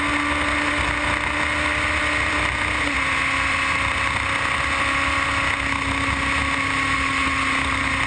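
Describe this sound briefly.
Onboard sound of a Formula BMW single-seater's 1.2-litre four-cylinder engine at racing revs.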